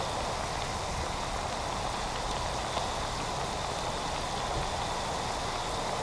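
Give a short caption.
Battered hairtail pieces deep-frying in a pot of hot oil, a steady sizzle.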